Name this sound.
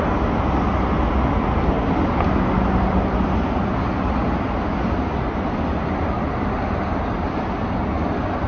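helicopter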